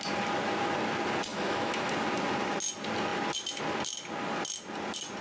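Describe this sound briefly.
Ratchet wrench clicking in about six short bursts of rapid clicks as the handle is swung back and forth with an extension and impact socket fitted.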